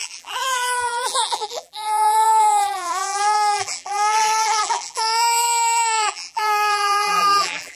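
A seven-month-old baby crying in a tantrum: a string of about six long, loud wails, each lasting about a second, with short breaths between them.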